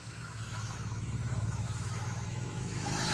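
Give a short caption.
A road vehicle passing.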